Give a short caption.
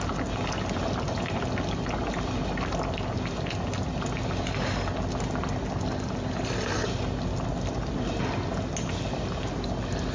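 Mackerel stew bubbling at a boil in a wide pot on medium heat, a steady crackle of small bubbles popping that slowly grows quieter.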